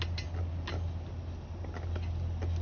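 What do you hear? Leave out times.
Light clicks and taps of small hardware being handled while fitting parts onto a post hole digger.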